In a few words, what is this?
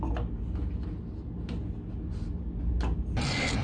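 sandpaper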